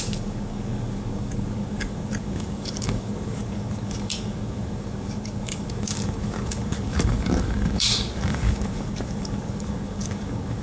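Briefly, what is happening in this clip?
Victorinox Explorer Swiss Army knife being handled, its blades and tools clicking and snapping as they are opened and closed against their backsprings. A dozen or so sharp clicks come at irregular intervals.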